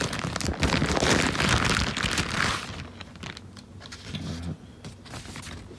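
A mailing package being torn open and crinkled by hand, a dense crackling rustle for about three seconds, then fainter handling rustles.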